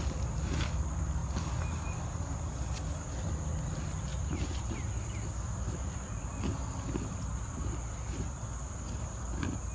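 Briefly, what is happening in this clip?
Steady high-pitched chirring of insects such as crickets, with a low rumble and scattered faint knocks and rustles from handling in the grass.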